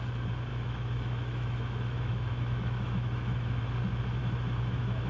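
A steady low hum with a faint hiss over it, unchanging throughout.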